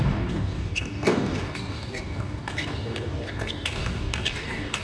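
Table tennis rally: the ball clicks off rackets and table again and again, with short high squeaks of players' shoes on the court floor.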